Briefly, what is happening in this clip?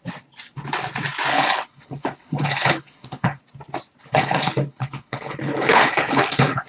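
Handling of an Upper Deck SP Authentic hockey card box and its packs: irregular crinkling, rustling and tearing of cardboard and pack wrappers as the box is opened and the packs are torn into.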